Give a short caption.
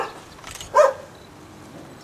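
A dog giving high-pitched barks and yelps.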